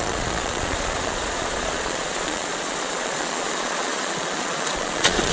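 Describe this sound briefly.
Steady rush of river current over a shallow run.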